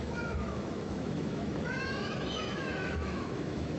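A high-pitched voice calls out from the audience, briefly near the start and then longer from about two seconds in, falling in pitch, over a low murmur in the hall.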